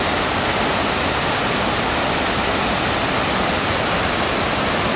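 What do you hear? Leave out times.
Fast whitewater river rushing steadily.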